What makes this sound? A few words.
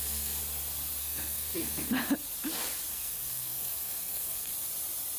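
air hiss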